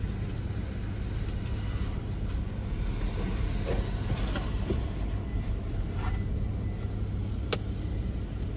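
Vehicle engine idling, a steady low rumble heard from inside the cab, with faint rustling from about two and a half seconds in and one sharp click about seven and a half seconds in.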